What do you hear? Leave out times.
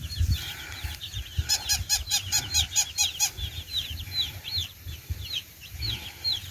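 Many young chicks peeping, each peep short and sliding downward.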